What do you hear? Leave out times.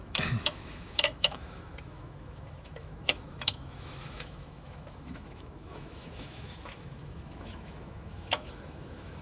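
Scattered sharp metallic clicks and clinks of an open-end spanner being fitted to and worked on the high-pressure fuel pipe union nuts of a Renault 1.5 dCi diesel engine, with light rustling of a gloved hand in between.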